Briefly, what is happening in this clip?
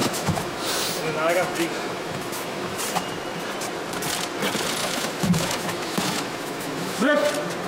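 Occasional dull thuds of boxing gloves landing, with short shouts from ringside over a quiet arena.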